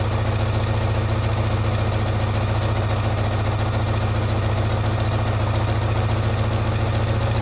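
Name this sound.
sewing machine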